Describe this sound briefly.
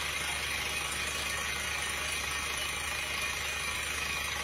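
PDTHR 200 truck-mounted water-well drilling rig drilling a borehole with compressed air: engine, air compressor and down-the-hole hammer together make one steady, loud machine noise.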